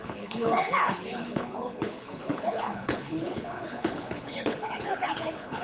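Voices of spectators and players calling out at a softball game, loudest about half a second in, with a few short sharp clicks scattered through the middle.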